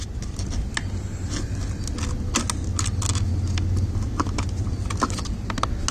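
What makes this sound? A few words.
steam iron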